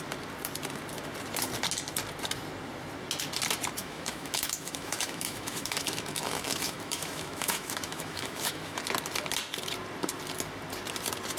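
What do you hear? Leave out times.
Stiff card-stock paper craft being handled, bent and folded, its die-cut pieces being pushed out, giving irregular sharp clicks, snaps and rustles over a steady background hum.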